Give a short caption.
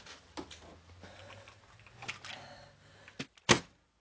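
Scattered knocks, clicks and rustles of objects being handled.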